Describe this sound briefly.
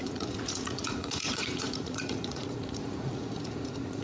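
An eggshell being tapped and lightly cracked in the hands.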